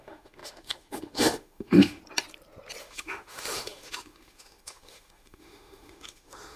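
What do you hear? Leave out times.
Close-miked eating.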